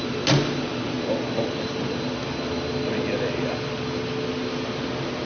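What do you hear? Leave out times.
Maha chassis dynamometer's rollers and drive motor running steadily at about 20 mph.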